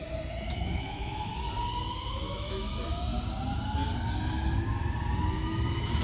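Electric multiple-unit train's inverter-driven traction motors whining upward in pitch as the train accelerates from a standstill out of the station, several tones rising together. Beneath them the rumble of the wheels on the rails grows louder as it gathers speed.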